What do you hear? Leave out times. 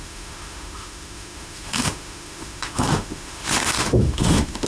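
Clear plastic bag of jigsaw puzzle pieces crinkling in short, irregular bursts as it is handled and opened.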